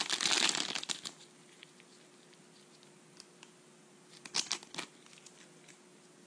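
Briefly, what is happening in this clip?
Crinkling and tearing of a plastic retail bag as gloved hands open it to take out small brass fittings, in several separate bursts.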